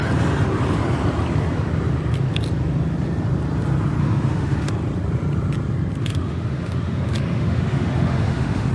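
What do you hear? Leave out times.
Steady low outdoor rumble, with faint scattered ticks and scrapes of a small knife paring and cutting a firm green fruit held in the hand.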